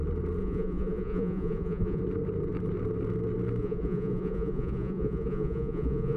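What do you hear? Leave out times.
Snowmobile engine running continuously while under way.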